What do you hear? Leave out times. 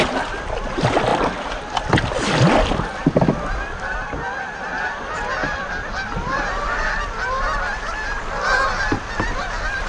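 A flock of Canada geese honking as it flies over, many calls overlapping.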